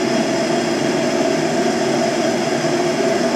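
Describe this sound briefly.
Kretor 15-litre stainless-steel tilting industrial blender running steadily, its blade whirling a batch of papaya into a liquid vortex: a constant motor hum.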